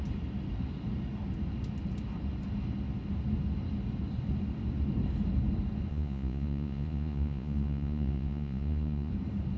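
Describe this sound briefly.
E6 series Shinkansen running at about 318 km/h, heard from inside the passenger cabin: a steady, dense low rumble of wheels, track and rushing air.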